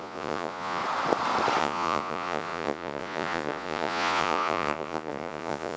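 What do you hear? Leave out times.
A bus driving through town.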